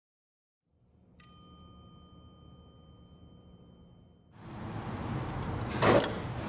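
A single bell-like chime ding that rings out and fades over about two seconds. From about four and a half seconds in there is a steady background hiss of live recording, with a sharp knock about a second later.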